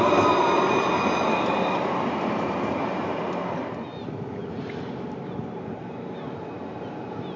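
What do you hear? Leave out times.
Luas light-rail tram (Alstom Citadis) running past and away, its drive whining in several high tones that sink slightly in pitch as the sound fades.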